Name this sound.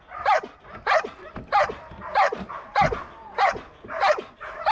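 dog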